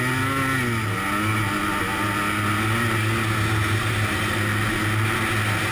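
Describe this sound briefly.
Honda ATC250R three-wheeler's two-stroke single-cylinder engine running under way.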